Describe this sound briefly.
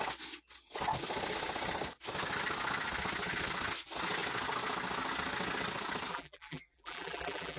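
Bombril steel wool scrubbing the copper face of a freshly etched phenolic circuit board, taking off the leftover toner to bare the copper traces.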